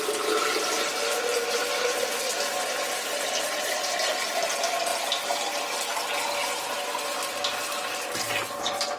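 Tap water pouring steadily from a faucet into a glass vase, filling it; the stream cuts off near the end.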